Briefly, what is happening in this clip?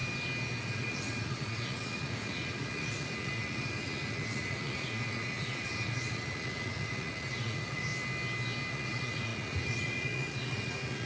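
A steady mechanical drone with a low hum and a thin high whine, unchanging throughout, with faint high chirps scattered over it.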